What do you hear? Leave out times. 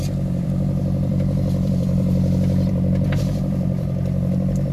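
Off-road 4x4's engine running, heard from inside the cab while driving a rutted dirt track.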